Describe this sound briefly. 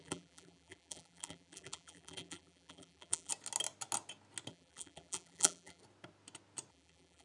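Steel lock pick and tensioning tool clicking and scraping irregularly against the levers inside a Krishna Special 7-lever brass padlock, as the levers are lifted one by one under tension. The clicks come in uneven clusters, over a faint steady hum.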